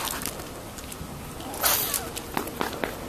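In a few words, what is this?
gravel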